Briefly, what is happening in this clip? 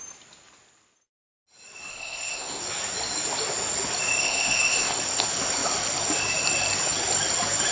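Night insect chorus.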